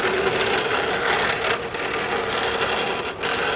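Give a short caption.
HP7470A pen plotter drawing curves, its motors driving the pen carriage and paper: a continuous mechanical whir that swells and dips in loudness, with frequent short clicks.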